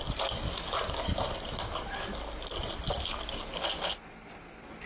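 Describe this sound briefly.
Close-up mouth sounds of a person eating instant noodles: wet slurping and chewing with many small clicks and smacks.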